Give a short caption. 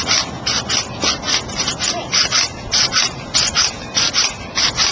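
Pogo stick bouncing.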